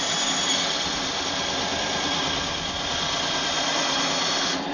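A power tool running steadily with a high whine as it cuts through the aluminum rear spar web of a Bearhawk wing, easing off near the end.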